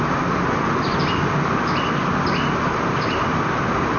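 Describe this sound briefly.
Steady background hiss, with about a dozen faint, short, high-pitched chirps scattered irregularly through it.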